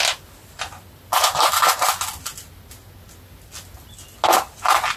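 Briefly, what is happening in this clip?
Rummaging through a basket of craft supplies: irregular rustling and clattering of handled items.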